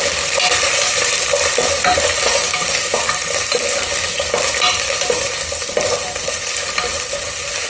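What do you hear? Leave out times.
Small shallots sizzling in hot coconut oil in a pressure cooker, stirred with a wooden spatula that scrapes and taps against the pot now and then.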